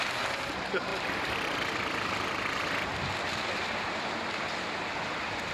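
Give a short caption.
Steady rushing noise of road traffic crossing a steel truss bridge.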